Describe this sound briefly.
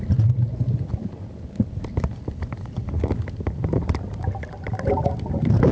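Underwater camera sound.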